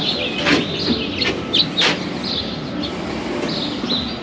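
Birds chirping and singing in short repeated calls, with a couple of sharp clicks, the loudest about two-thirds of a second and two seconds in.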